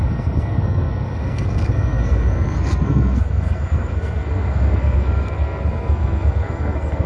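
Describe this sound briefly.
Diesel locomotives of a slow CSX freight train running across a bridge: a steady low rumble with faint steady tones above it.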